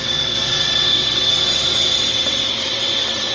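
Powermatic table saw running at speed with a steady high whine, its spinning blade being raised up through a new half-inch MDF zero-clearance insert and cutting its own slot in it.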